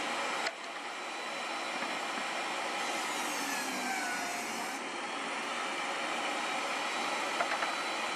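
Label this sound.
table saw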